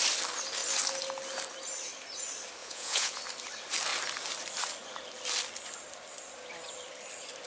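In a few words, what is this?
footsteps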